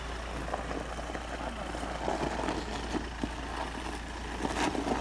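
Toyota Hilux 2.8-litre turbodiesel running at low revs as the pickup crawls down over loose rocks, with stones crunching and clicking under the tyres.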